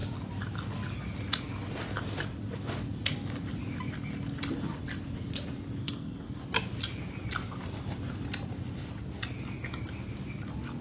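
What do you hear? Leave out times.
Close-up eating sounds: chewing and biting grilled beef rolls wrapped around enoki mushrooms.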